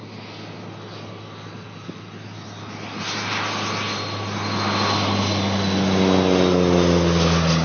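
A twin-engine turboprop plane on a low landing approach, its engines and propellers droning with a high turbine whine. It grows louder as it nears, and the pitch falls as it passes close by near the end.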